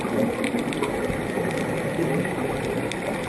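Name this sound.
scuba bubbles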